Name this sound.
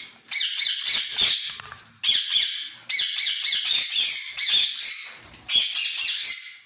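parakeet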